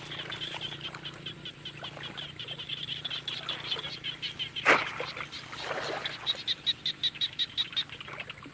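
A rapid run of short, high chirps, about four to five a second, from a calling animal in the surrounding wetland, most distinct in the last few seconds. A low steady hum sits underneath, and there is one sudden sharp sound about four and a half seconds in.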